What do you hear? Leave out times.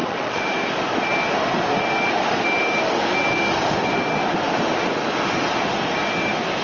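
Steady jet and apron noise from aircraft taxiing.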